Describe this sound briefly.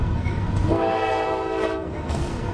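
Norfolk Southern GE AC44C6M diesel locomotive's air horn sounding for a grade crossing.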